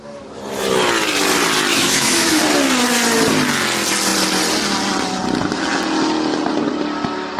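A rally car engine running hard, fading in over the first second, its pitch sweeping down over the next few seconds, then running steadier, with a few sharp cracks in the later seconds.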